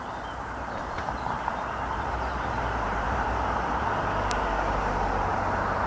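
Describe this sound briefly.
A car engine running on the street beside the bridge.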